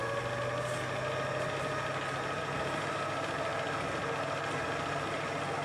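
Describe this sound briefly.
Electric stand mixer motor running steadily while kneading bread dough.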